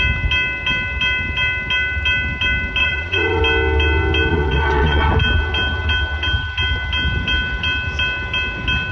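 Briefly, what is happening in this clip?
Amtrak passenger train approaching: a bell rings steadily in an even pulse over the train's low rumble.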